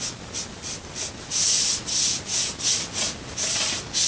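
Foam brush swishing stain onto a wooden board in quick, faint back-and-forth strokes, about two or three a second, a couple of them longer and drawn out.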